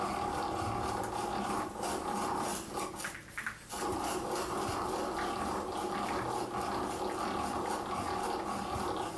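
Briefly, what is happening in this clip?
Millers Falls No. 12 breast drill being hand-cranked, its gears whirring steadily as an 11/16-inch square-shank twist drill bores through pine.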